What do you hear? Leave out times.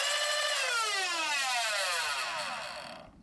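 Flywheel blaster's MTB Neo-Rhino 130-size motors on a 3S LiPo, revving up very quickly to a high whine.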